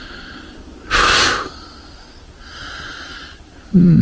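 A man's sharp breath out through the nose about a second in, then a short grunted "hm" near the end.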